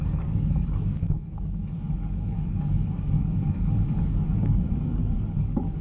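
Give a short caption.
Steady low rumble of wind buffeting an action camera's microphone together with mountain bike tyres rolling over a dirt trail.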